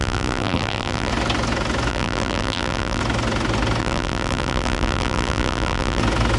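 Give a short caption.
Diesel engines of a Mahindra 575 DI tractor and a JCB 3DX backhoe loader running at a steady idle with a knocking diesel clatter. A few short knocks are heard as the backhoe works.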